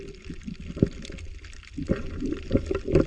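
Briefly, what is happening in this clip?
Muffled water noise picked up by a camera in an underwater housing as a spearfisher swims over seagrass.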